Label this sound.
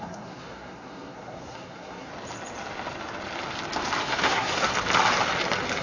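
car tyres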